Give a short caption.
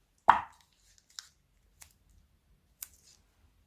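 Thin plastic bags crinkling and tearing as they are opened by hand and squeezed out, with scattered small crackles and rustles.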